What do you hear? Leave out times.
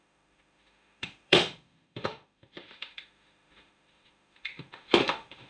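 Clacks and knocks of airsoft rifle parts handled on a table.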